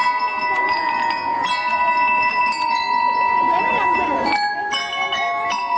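School drum and lyre band playing: bell lyres ring out high, steady notes, one held for several seconds before the tune moves to new notes about four seconds in, over snare and bass drum strokes.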